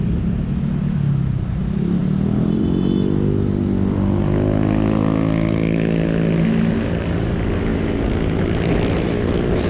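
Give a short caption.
Yamaha NMAX 155 scooter's single-cylinder engine running under way, with wind noise on the microphone.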